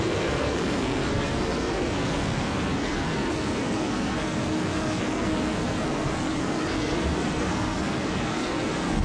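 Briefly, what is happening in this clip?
Steady rush of wind over the onboard camera microphone of a fast-flying RC plane.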